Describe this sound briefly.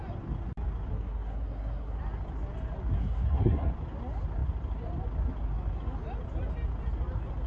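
Indistinct chatter of a group of people over a steady low rumble.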